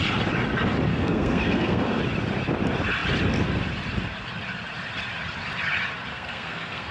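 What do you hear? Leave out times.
LNER A4 Pacific 60019 Bittern, a three-cylinder steam locomotive, hauling a passenger train at speed.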